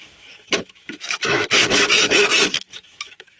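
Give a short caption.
Bamboo being cut with a machete blade worked back and forth like a saw.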